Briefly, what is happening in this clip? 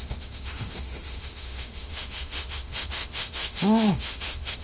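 Wooden back scratcher rubbed briskly back and forth over a dog's short fur.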